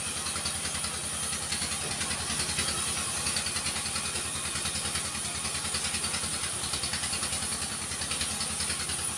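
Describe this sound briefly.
Engine-driven portable sawmill running steadily.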